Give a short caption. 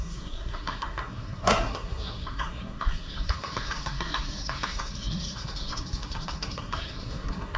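Small birds chirping and twittering in quick, short repeated calls.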